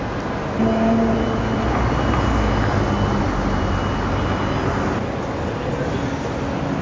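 City street traffic noise, steady and rumbling. It gets louder from about half a second in, carrying a steady hum, and changes abruptly about four and a half seconds in.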